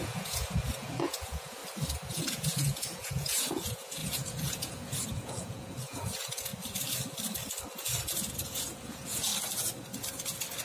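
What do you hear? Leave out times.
Paper rustling and crinkling as a fringed strip of craft paper is rolled up by hand, heard as scattered small rustles and clicks over a faint steady hum.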